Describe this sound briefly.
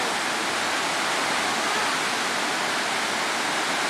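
A large waterfall pouring down a rock face: a steady, even rush of falling water.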